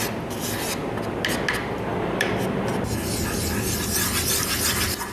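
Flat wooden spatula stirring and scraping steadily around the bottom of a small cooking pot, breaking up lumps of powdered growing medium in water, with a few light clicks as it knocks the pot.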